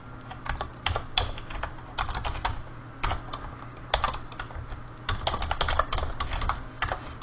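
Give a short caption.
Typing on a computer keyboard: quick clusters of keystrokes broken by short pauses, over a faint steady low hum.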